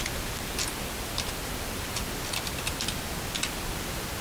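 Computer keyboard keystrokes, faint: scattered taps in small groups of two or three, with short pauses between, as a short spreadsheet entry is typed.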